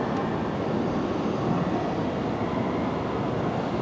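Steady low rumble of a locomotive-hauled train approaching slowly along the platform track while still some way off, heard against the echoing hum of a large covered station.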